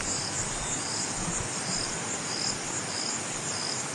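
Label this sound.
insects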